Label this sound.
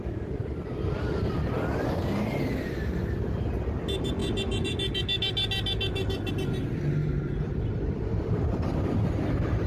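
tractor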